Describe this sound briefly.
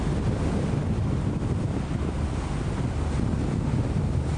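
Sea water rushing and splashing along the bow of a wooden sailing boat under way, with wind buffeting the microphone.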